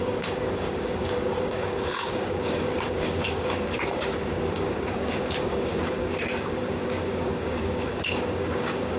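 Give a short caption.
Two people eating roti and chicken curry by hand: soft scattered chewing, smacking and small clicks of fingers tearing flatbread and touching steel plates.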